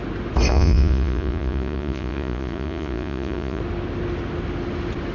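A steady outdoor hum with one low tone held throughout. About half a second in comes a sudden loud thump that dies away over about a second.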